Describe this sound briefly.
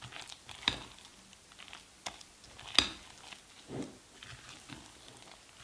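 Silicone spatula folding chopped apples into thick cake batter in a glass bowl: faint, irregular wet squelches and scrapes, with a few sharper clicks.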